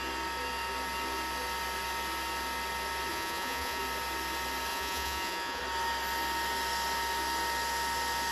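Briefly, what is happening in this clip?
Hot-air heat gun running steadily: its fan motor whines at one steady pitch over the rush of hot air. It is heating a key fob circuit board to melt the solder under a chip so the chip can be lifted off.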